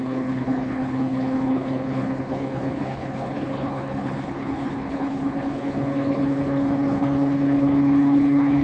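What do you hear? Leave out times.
Running sound inside a JR E231-series electric train at speed: a steady electric traction-motor whine with its pitch creeping slightly upward, over the rumble of wheels on rail.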